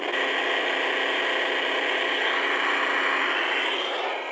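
Old AM radio tuned to 530 kHz bursting into loud, steady static with a buzzing hum just after the start: electrical interference picked up from the high-voltage power supply as it is switched on.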